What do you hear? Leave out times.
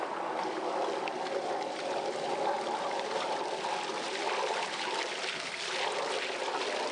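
Muddy floodwater running and splashing down stone steps and across flooded paving, a steady rush of water.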